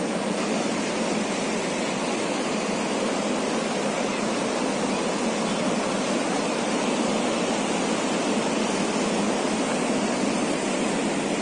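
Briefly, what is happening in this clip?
Floodwater from a breached lake rushing in a torrent, turbulent white water. The loud, steady rush of water holds at one level throughout.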